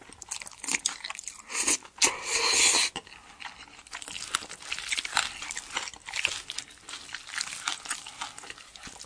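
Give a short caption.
Close-miked eating of spicy cold noodles: steady wet chewing and mouth clicks.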